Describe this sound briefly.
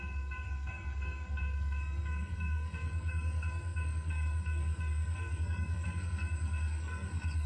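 EMD diesel locomotives of a seven-unit lashup working hard in notch 8, a deep steady engine rumble throughout.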